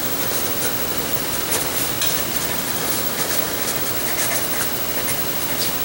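Pencil writing on paper: faint, irregular scratching strokes, with a slightly sharper tick about two seconds in.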